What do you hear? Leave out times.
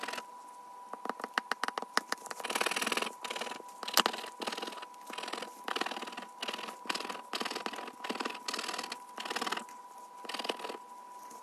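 Plastic scratcher tool scraping the coating off a paper scratch-off lottery ticket in quick, short repeated strokes, in bursts with brief pauses between them. A faint steady high tone runs underneath.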